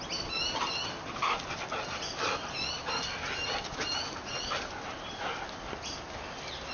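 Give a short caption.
A dog panting faintly, with a few short breathy bursts, against soft high chirping in the background.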